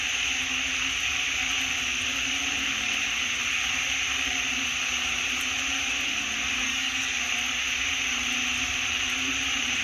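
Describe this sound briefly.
Steady hissing outdoor background noise.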